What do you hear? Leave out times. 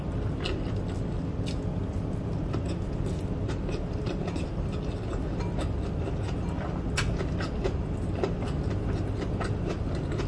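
A person chewing and smacking softly while eating fried rice by hand, with many scattered small clicks over a steady low hum.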